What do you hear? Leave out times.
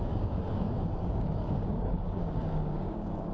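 Nissan 370Z's 3.7-litre V6 heard from inside the cabin, driven hard on track.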